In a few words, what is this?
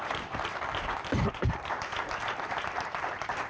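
applause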